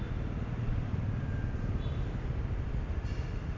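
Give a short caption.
Motorbike and scooter traffic on a busy city street, heard from within the moving traffic: a steady low rumble of small engines and road noise.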